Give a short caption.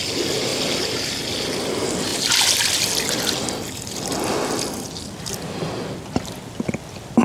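Liquid trickling and dripping.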